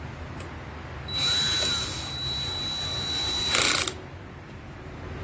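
Cordless drill/driver running for about two and a half seconds with a steady high motor whine as it drives a terminal screw. It ends in a short, louder rattle as the screw seats.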